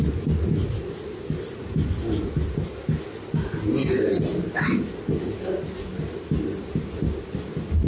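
Marker pen writing on a board: faint, irregular short strokes, with two sharper strokes about halfway through.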